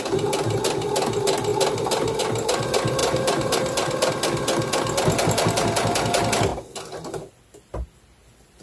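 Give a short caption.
Brother sewing machine stitching binding onto a layered fabric pad.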